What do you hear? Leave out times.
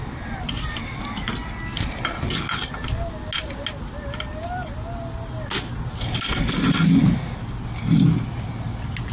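Aluminium poles of a folding camping table frame clicking and knocking as a pole is pushed into its plastic connector: a few scattered sharp clicks.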